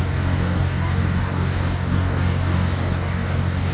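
Steady low machine hum, unchanging in pitch and loudness.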